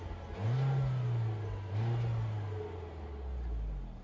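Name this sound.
car engine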